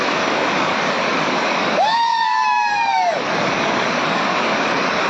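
Waterfall rushing in a steady, loud roar of falling water. Near the middle, a drawn-out high-pitched call rises slightly, then falls away, lasting about a second and a half.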